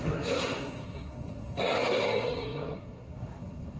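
A person's sharp breath out, like a sigh or snort, about two seconds in, fading over about a second, with fainter breathing before it.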